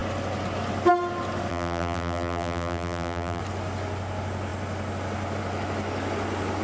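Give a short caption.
Class 43 HST power car's diesel engine idling at the platform: a steady low hum that cuts in after a brief drop to silence.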